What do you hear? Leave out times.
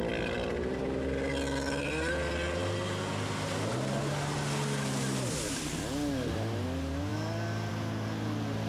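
Early stand-up jet ski's two-stroke engine revving as the rider throttles on and off.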